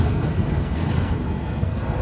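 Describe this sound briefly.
CSX intermodal freight train rolling past, a steady rumble of steel wheels on rail. Brief high-pitched wheel squeals come several times.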